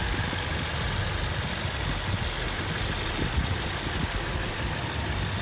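Toyota Innova's four-cylinder petrol engine idling steadily, heard close up under the open bonnet. It runs smoothly, with no pinging or knocking.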